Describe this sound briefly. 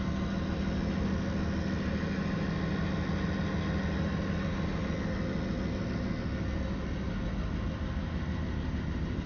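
Delta 28-651 20-inch vertical band saw with a single-phase 110 V motor, running with no load: a steady motor and blade-drive hum.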